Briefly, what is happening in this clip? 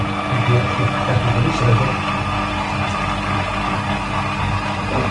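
Electric stand mixer running steadily, its motor and gearing kneading bread dough in a stainless steel bowl: a constant hum over an uneven low churning.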